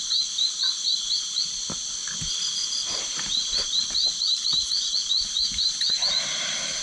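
A steady high drone of insects in the forest, with an animal calling in runs of short rising chirps, about four a second. The chirps stop a little under two seconds in and start again around three and a half seconds in, then stop once more a few seconds later.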